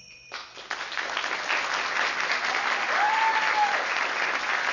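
Theatre audience applauding, breaking out about half a second in and holding steady, with one brief cheer from the crowd a little past three seconds in.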